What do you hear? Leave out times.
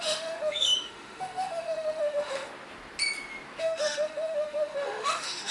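Hyacinth macaw vocalising in runs of short, low, evenly spaced notes.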